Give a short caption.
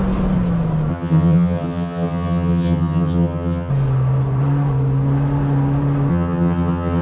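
Mini race car engine running hard at high revs.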